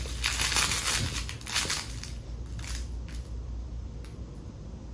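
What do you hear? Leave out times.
Scratchy rustling of a plush dog toy being jiggled and jerked in the air while a puppy jumps at it on a bed.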